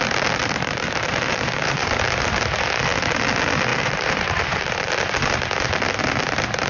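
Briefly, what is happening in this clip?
Fireworks display going off in a dense barrage, with many overlapping bangs and crackles running together at a steady loudness.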